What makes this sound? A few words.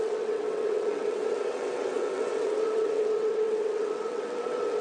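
vacuum cleaner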